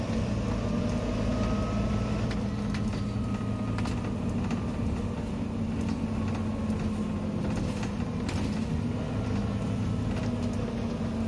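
Volvo B9TL double-decker bus running steadily along the road, heard from inside the cabin: a continuous low engine drone and road rumble, with a few light knocks from the bodywork.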